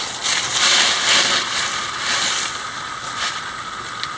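Loose fiberglass insulation rustling as it is pressed by hand into the gap around a rocket stove's inner metal tube, with two louder rustles about a second in.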